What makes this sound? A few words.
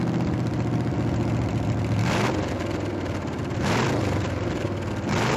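car engine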